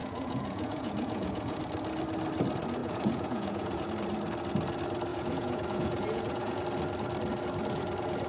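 Bernina B 335 sewing machine running steadily, stitching a seam through the fabric in a fast, even rhythm.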